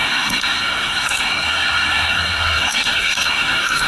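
Computer mouse clicking several times, sharp clicks that often come in quick pairs, over a faint steady hum.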